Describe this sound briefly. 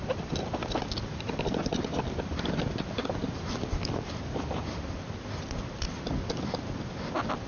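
Small metal hardware for a motorcycle backrest bracket being handled and fitted by hand, with light clinks and scrapes.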